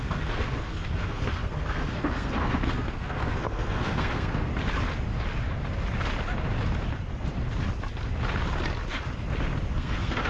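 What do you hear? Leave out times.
Enduro mountain bike racing down a rough dirt trail: wind rushing over the camera microphone and tyres rumbling over roots and rocks, with constant clattering knocks from the bike.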